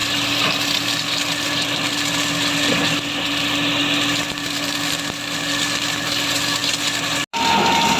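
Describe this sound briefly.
Tractor-mounted sugarcane harvester at work: the tractor engine runs under load with a steady mechanical hum as the attachment cuts through standing cane.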